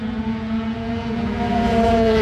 Unnamed Road, Derby, UK - British Motorcycle Grand Prix 2004 ... 125 free practice ... contd ...
British Motorcycle Grand Prix 2004 ... 125 free practice ... contd ... one point stereo mic to minidisk ... date correct ... time optional ...